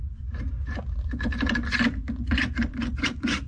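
Metal clicks and light knocks as an AR-15 upper receiver is slid onto a reaction rod clamped in a bench vise and seated on the barrel extension. The clicks come faster in the second half.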